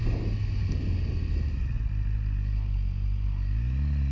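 Suzuki GSX-R sportbike's inline-four engine running at low revs as the motorcycle rolls slowly, then revving higher near the end as it pulls away.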